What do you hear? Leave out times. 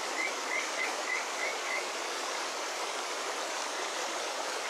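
Kajika frogs (Buergeria buergeri) singing over the steady rush of a mountain stream. They give high, clear whistled phrases, each a drawn-out trill that breaks into a run of short rising notes, in several bouts.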